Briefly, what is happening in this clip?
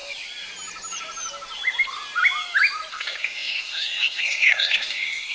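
Several songbirds chirping and singing, with overlapping trills and rapid runs of repeated high notes.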